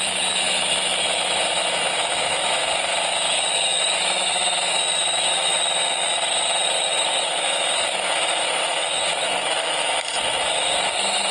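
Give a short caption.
Electric motors and propellers of a tricopter in flight, heard from its onboard camera: a steady multi-tone whine that shifts in pitch a few times as the throttle changes.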